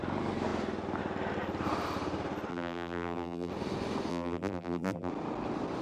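Motorcycle engine running steadily under way, with a rushing hiss over it and two short sharp knocks about four and a half seconds in.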